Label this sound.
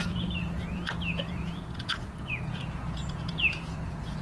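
knife carving wood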